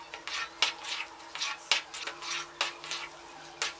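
Wooden spatula stirring thick semolina halwa in a non-stick kadai: quick repeated scrapes and knocks against the pan, about three a second, as the halwa is cooked down drier.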